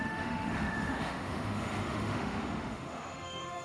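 Motor and hydraulic pump of a wall-panel installation machine running with a steady mechanical drone and a whine. The whine's pitch shifts about a second in, and the sound drops a little and changes about three seconds in.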